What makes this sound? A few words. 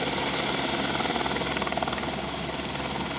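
helicopter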